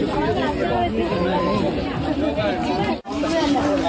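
Several people talking at once: crowd chatter of pilgrims walking close by, cutting out briefly about three seconds in.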